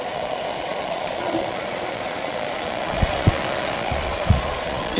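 Dyson AM06 bladeless desk fan and Status 14-inch tower fan running together on low speed without oscillation: a faint, steady airflow hiss. A few low thumps on the microphone come about two-thirds of the way in.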